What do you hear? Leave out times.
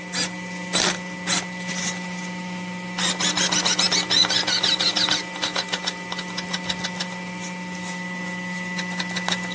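Homemade mini electric screwdriver, a small 12 V gear motor with a gearbox, driving a screw into a wooden block: a few sharp clicks.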